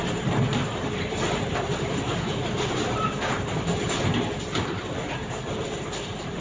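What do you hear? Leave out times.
Deck sound of a large pole-and-line fishing vessel underway: a steady engine hum holding one constant tone, over the rush of water along the hull, with scattered light clicks and knocks.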